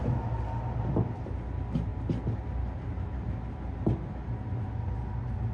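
Wooden rice paddle knocking and scraping against a wooden sushi-rice tub (hangiri) as freshly cooked sushi rice is mixed and spread to dry it. A few sharp knocks, the loudest at the start and about three and a half seconds in, over a steady low hum.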